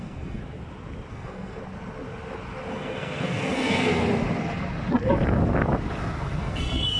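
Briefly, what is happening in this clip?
Highway traffic heard from a moving vehicle: a steady low wind rumble on the microphone.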